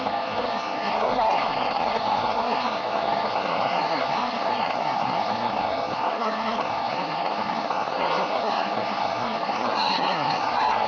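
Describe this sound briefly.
A steady mechanical drone with a constant low hum runs without letup, under indistinct voices talking in the background.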